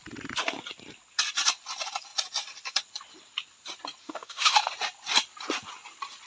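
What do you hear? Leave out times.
Small steel shovel digging and scraping into hard clay on a riverbank, a run of irregular scrapes and sharp knocks. The clay is hard because it is mixed with stones and gravel.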